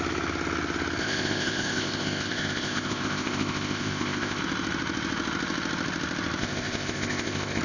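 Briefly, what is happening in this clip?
Small stationary engine running steadily while it drives a livestock feed mixer.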